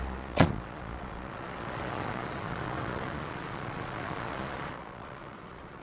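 A car door slams shut once, sharply, about half a second in, over a low rumble that dies away soon after. Steady street noise follows and drops a little near the end.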